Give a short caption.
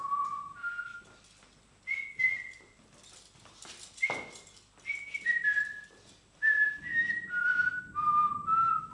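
A person whistling a tune: a run of clear short notes that step and slide up and down, in phrases with short pauses between them. A few sharp knocks come through.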